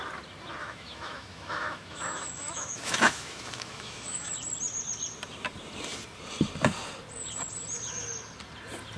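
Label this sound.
small motor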